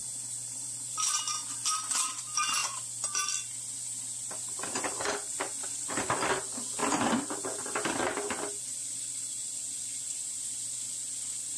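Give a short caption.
Kitchen tap water running steadily into a porcelain sink as glass canning jars are rinsed.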